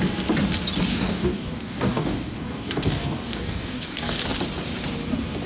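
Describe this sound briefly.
Caterpillar 349F excavator's diesel engine running steadily under load as the machine works a large tree stump, with repeated sharp knocks and cracks from the bucket striking and tearing at the stump and ground.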